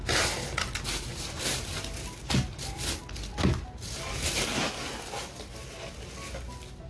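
Plastic bag crinkling and rustling for a few seconds, with two sharp knocks about a second apart near the middle as a cat-food can and a bag of food are set down on a metal tabletop.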